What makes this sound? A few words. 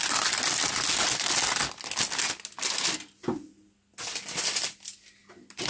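plastic bag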